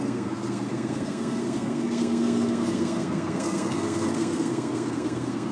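Enerpat e-waste shredder running empty, its motor and gearbox giving a steady hum, with a brief higher hiss about three and a half seconds in.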